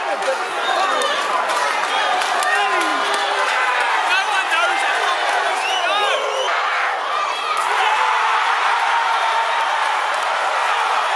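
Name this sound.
crowd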